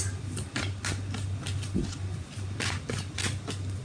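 Tarot cards being shuffled by hand: a run of irregular soft flicks and snaps, with a few sharper ones about three seconds in.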